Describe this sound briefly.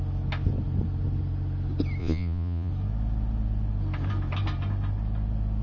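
Mini excavator's engine running steadily, its note shifting up and down several times as the hydraulics lift and swing a heavy load on a strap.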